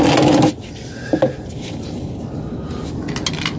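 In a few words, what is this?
hand handling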